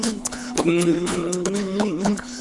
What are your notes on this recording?
Young beatboxers during the opening...